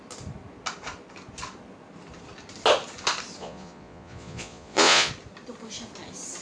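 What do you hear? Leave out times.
Plastic parts of a Panasonic MC-CL565 canister vacuum cleaner clicking and knocking as the floor nozzle, wand and hose are handled and fitted together; the vacuum is not running. Sharp single knocks.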